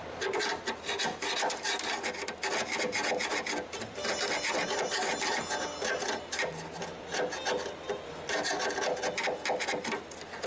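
A hand scraper scraping old seam caulking and rust out of a car's sheet-metal cowl seam, in quick irregular strokes.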